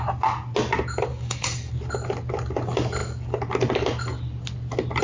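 Irregular light clicks and taps of a screwdriver and fingers on the plastic case of a medCaptain syringe pump as its screws are taken out.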